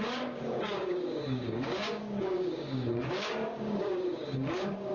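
A car engine revving up and down over and over, its pitch rising and falling, with several sharp cracks reaching across the range.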